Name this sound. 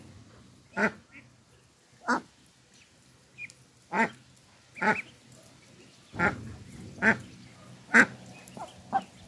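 duck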